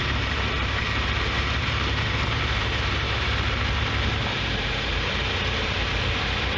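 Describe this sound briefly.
John Deere farm tractor engine running steadily as the tractor drives past.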